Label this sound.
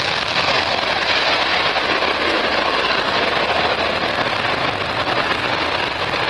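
jet engine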